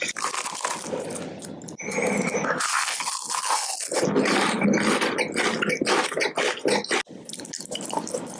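Close-miked wet mouth sounds: lips smacking and sucking, with many small wet clicks and a stretch of airy hiss about two and a half to four seconds in.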